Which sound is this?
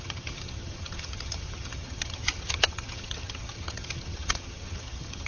Sound effects > Natural elements and explosions
rain light hitting leaves 2
Rain lightly hitting leaves sounding also like a fire
fire, leaves, rain